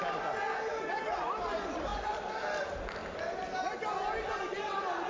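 Arena crowd in a large indoor hall, many voices chattering and calling out at once at a steady level, with a few faint knocks.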